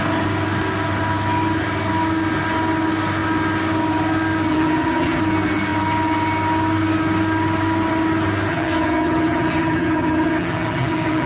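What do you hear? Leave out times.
Plastic sheet extrusion line machinery running.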